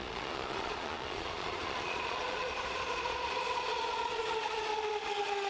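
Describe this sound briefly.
Washington Metro train arriving at an underground station platform, growing steadily louder as it comes in. Its electric motor whine falls in pitch as the train slows.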